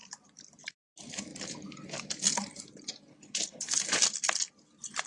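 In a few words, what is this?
monkey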